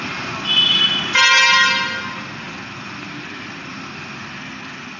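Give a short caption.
Vehicle horns over a steady rumble of traffic: two short high beeps.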